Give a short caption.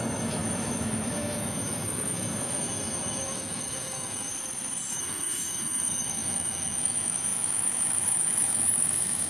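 Freight train of container and tank wagons rolling past at close range.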